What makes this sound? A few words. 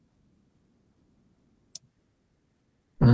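computer click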